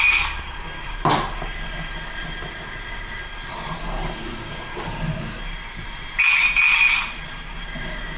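i-SOBOT toy humanoid robot's small servo motors whirring in short spells as it lowers itself into a crouch. A sharp click comes about a second in, and a few short, high ringing tones sound at the start and again about six and a half seconds in.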